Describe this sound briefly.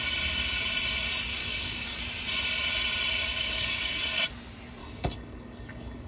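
Compressed air rushing through a venturi-type coolant vacuum refill tool on the coolant reservoir as it draws a vacuum on the engine's cooling system.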